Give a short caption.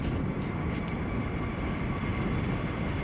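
Airbus A321neo jet taking off on twin turbofan engines at takeoff thrust.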